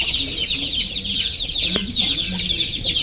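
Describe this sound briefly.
A dense, steady high-pitched insect drone.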